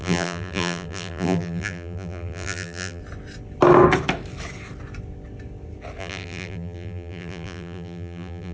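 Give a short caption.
Table lamp base and stem being handled and fitted together by hand: scattered clicks, taps and light knocks.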